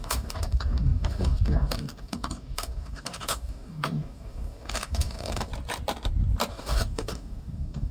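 Irregular sharp clicks and taps of a small plastic plant pot being knocked about on paving by a Goffin's cockatoo at play, over a low rumble.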